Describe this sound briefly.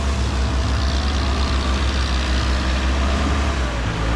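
Longtail boat's engine running steadily underway, a loud, constant drone.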